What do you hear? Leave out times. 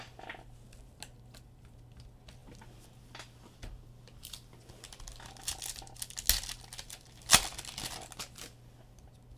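Trading card pack wrappers being torn open and crinkled, with scattered small clicks.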